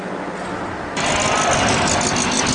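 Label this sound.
vehicle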